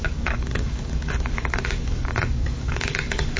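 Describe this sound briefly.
Craft knife blade cutting through vegetable-tanned leather: faint scratchy ticks and scrapes as the blade is drawn along the cut line.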